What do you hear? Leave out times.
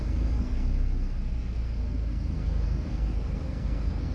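Car cabin noise while creeping in slow traffic: a steady low rumble of engine and road.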